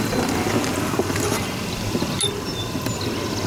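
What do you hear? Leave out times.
Landing net and hand-held fish scale being handled as a trout in the net is weighed.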